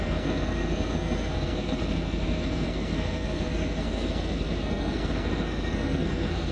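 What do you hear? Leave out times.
Tour helicopter's engine and rotor running steadily, heard from inside the passenger cabin: a loud, even noise with a low rumble and a few constant tones in it.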